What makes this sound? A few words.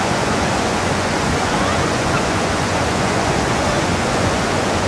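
river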